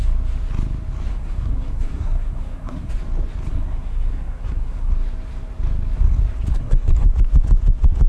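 Domestic cat purring, a low rumble that swells and fades about once a second with her breathing. Near the end there is a rapid run of louder low thumps.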